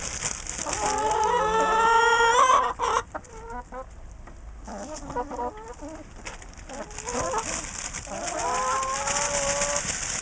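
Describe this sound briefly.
Several hens calling and clucking in repeated bouts of rising calls.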